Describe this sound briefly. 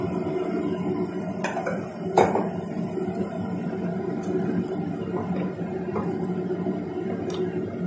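Mint and spice paste cooking in a pressure cooker, stirred with a wooden spatula, with scattered knocks and scrapes of the spatula against the pot.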